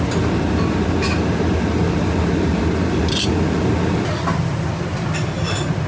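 Steady low rumble of a working restaurant kitchen, with a few sharp clicks and clinks of utensils or dishes scattered through it.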